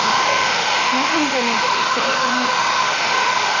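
Hair dryer switched on just at the start and running steadily, a rushing blow with a steady whine, drying a wet watercolor wash.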